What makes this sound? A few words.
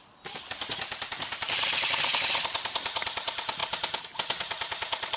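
airsoft gun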